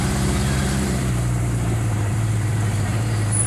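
Small Mitsubishi bus's engine running while the bus drives, heard from on board; its note drops about a second in.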